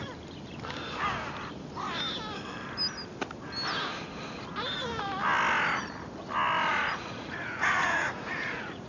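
A flock of gulls calling, many harsh overlapping calls, with three louder, longer calls in the second half.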